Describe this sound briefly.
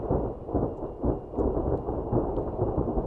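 Loud, continuous rumbling noise that starts abruptly and fluctuates without a break, with a faint steady high whine above it.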